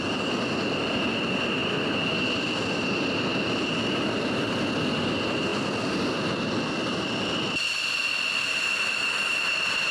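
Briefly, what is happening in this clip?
F-16 fighter jets' turbofan engines running at taxi power: a steady high whine over a rushing rumble.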